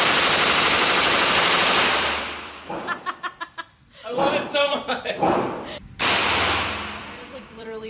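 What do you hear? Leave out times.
Blackwater Sentry 12 12-gauge shotgun fired rapidly at an indoor range.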